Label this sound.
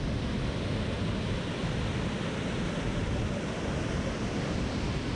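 waterfall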